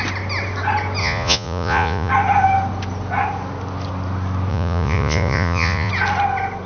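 Songbirds singing in runs of quick, falling chirps, over a steady low hum. A single sharp click cuts through about a second in.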